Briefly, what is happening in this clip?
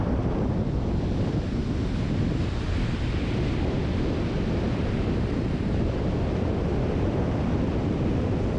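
Strong wind blowing steadily on the microphone in a low rumble, with the hiss of sea waves washing on the shore beneath it, swelling now and then.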